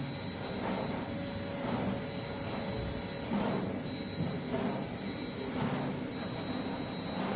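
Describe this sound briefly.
RIDGID K-50 drain cleaning machine running steadily with a constant high whine, its spinning cable rattling and knocking as it is fed into a drain pipe.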